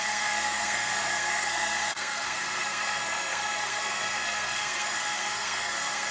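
Handheld hair dryer running steadily: a constant rush of air with a steady high whine, dipping briefly about two seconds in.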